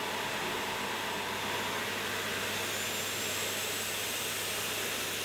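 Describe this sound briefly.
Sebo Airbelt E1 Pet cylinder vacuum cleaner's 1200 W suction motor running steadily: a loud, even rush of air with a low hum beneath it.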